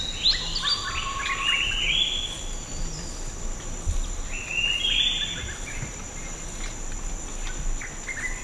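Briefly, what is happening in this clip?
Rainforest ambience: insects droning steadily at a high pitch, with birds chirping and calling on and off over it.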